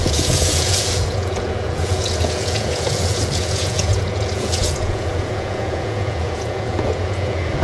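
Kitchen mixer tap running, water splashing into the sink and over tomatoes in a plastic punnet. The water breaks off briefly about a second in, then runs again and stops about four and a half seconds in when the tap is shut.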